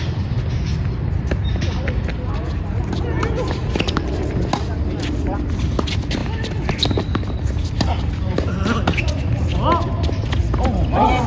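Tennis ball struck by rackets and bouncing on a hard court during a doubles rally: a series of sharp pops at irregular intervals, the loudest about four and a half seconds in, with voices near the end.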